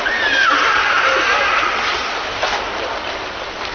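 A drawn-out vocal cry that falls in pitch during the first second and a half, over the steady murmur of a large indoor crowd, with a couple of faint knocks.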